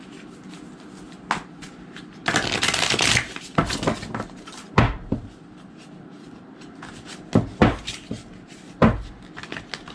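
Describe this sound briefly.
A deck of oracle cards being shuffled by hand.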